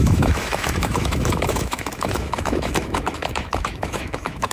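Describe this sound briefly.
Hooves of a saddled horse clip-clopping on a dirt and gravel trail as it is led past at a walk.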